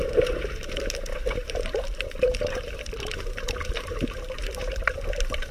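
Underwater water noise: a steady wash with scattered small clicks, crackles and bubbling blips.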